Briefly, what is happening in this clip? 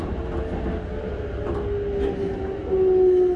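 Mitsubishi GTO-VVVF inverter and traction motors of a Keikyu 600 series train, heard inside the car as a whine that falls steadily in pitch as the train slows.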